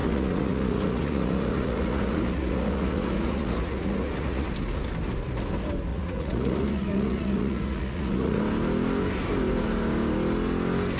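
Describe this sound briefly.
Off-road competition car's engine revving hard under load on a rough dirt track, its pitch climbing and falling back again and again with the throttle, over a steady low rumble.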